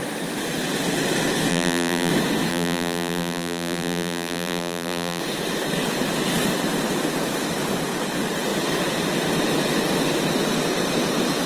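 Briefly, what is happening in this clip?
Heavy sea surf breaking and surging over rocks: a steady rushing with slow swells in loudness.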